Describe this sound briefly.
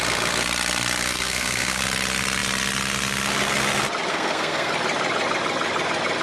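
Tractor engine running steadily.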